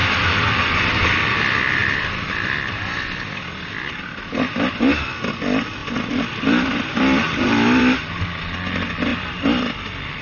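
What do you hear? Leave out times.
Dirt bike engine revving hard, heard close up from the rider's helmet.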